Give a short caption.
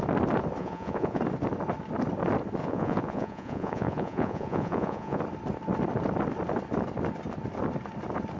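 Hoofbeats of several standardbred harness horses pulling sulkies at speed on a dirt track, a dense, overlapping run of hoof strikes heard up close from one of the carts. A faint steady high tone runs underneath.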